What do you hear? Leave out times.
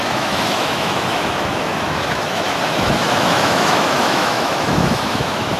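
Ocean surf.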